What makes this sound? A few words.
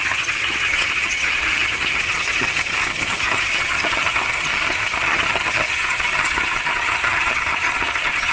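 frying food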